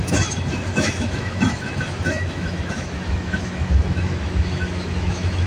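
CN mixed freight train rolling slowly past: a steady low rumble with irregular wheel clicks and clanks from the cars.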